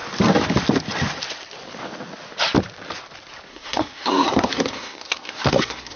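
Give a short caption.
Split firewood logs knocking and clattering against each other as they are pulled one by one from a snowy woodpile, a string of sharp wooden clunks with scuffing between them.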